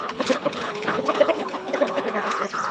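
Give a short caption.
A flock of chickens clucking and calling to one another.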